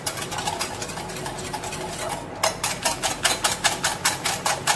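Metal wire whisk beating a runny egg, sugar, cocoa and milk batter in a glass bowl: a rapid, even run of clicks as the wires strike the glass, softer for the first couple of seconds, then sharper.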